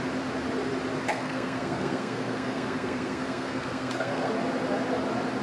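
Steady mechanical hum and hiss of workshop background noise, with a few faint clicks.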